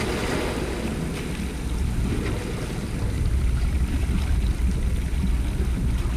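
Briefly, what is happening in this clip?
Sea waves washing against shoreline rocks, with wind buffeting the microphone.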